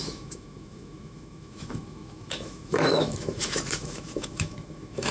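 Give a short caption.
Short knocks, clicks and scrapes of nail-stamping tools handled on a steel stamping plate.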